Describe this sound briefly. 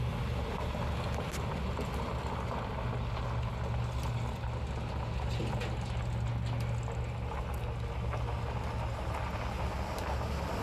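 2001 Dodge Ram 3500 utility truck running as it is driven around at low speed, a steady low engine rumble.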